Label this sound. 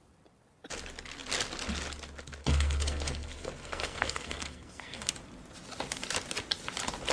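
paper bag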